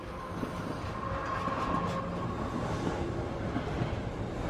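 Electric local train running at speed, heard from inside the coach: a steady rumble of wheels on rail with clickety-clack over the joints and a faint steady whine.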